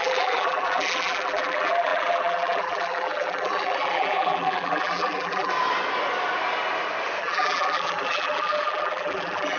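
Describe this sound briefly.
Indoor ice-rink sound during a hockey game: indistinct voices of players and spectators echoing in the arena, with sharp knocks of pucks and sticks striking the ice and boards scattered through.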